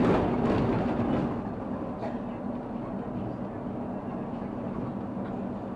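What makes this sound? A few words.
vehicle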